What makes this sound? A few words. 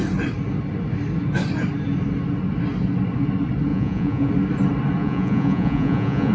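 subway train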